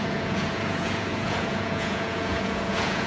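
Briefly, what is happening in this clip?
Horizontal waste paper baler and its chain conveyor running: a steady machine hum with a few even held tones. Now and then comes a short rustling swish as loose waste paper is thrown onto the conveyor.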